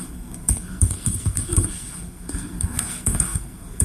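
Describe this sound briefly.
Typing on a computer keyboard.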